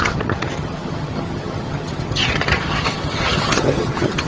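Glossy pages of a large, heavy photobook being turned by hand: faint paper swishes and rustles, one near the start and a couple more about halfway through.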